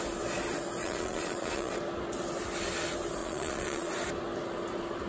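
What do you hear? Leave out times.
Gravity-feed airbrush (Paasche Talon TG) spraying paint with a steady hiss of air, laying down a light first coat, over a steady low hum.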